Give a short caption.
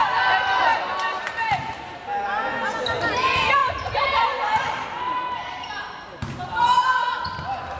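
Girls' voices shouting and calling during volleyball play in an echoing sports hall, with the sharp knocks of the ball being struck.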